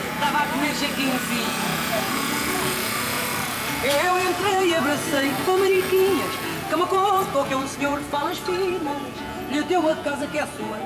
Lisbonne, Portugal - Feira da Ladra: flea market
Feira da Ladra: flea market that takes place every Tuesday and Saturday in the Campo de Santa Clara (Alfama)
Lisboa, Portugal, 20 June 2015